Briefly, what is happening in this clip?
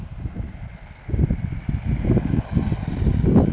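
Subotech Boarse Storm RC truck driving, heard from a camera mounted on it: a faint motor whine rising and falling with the throttle.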